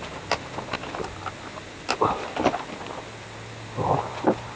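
A handful of light, scattered clicks and knocks from hands working at the front of a dirt bike, over otherwise quiet room sound.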